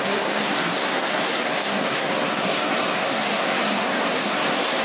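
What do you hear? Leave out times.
Swollen spring river running higher than normal, its fast whitewater rushing over rocks in a steady, unbroken wash of noise.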